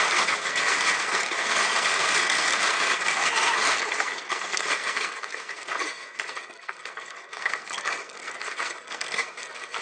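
Shopping cart rolling fast over pavement, its wheels and wire basket rattling loudly. About three and a half seconds in, the rattle drops and turns patchy and uneven.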